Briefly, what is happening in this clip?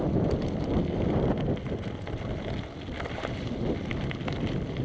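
Mountain bike descending a dirt and gravel singletrack: steady wind noise on the GoPro's microphone with the tyres rolling over loose dirt and stones, and frequent short clicks and rattles from the bike over the bumps.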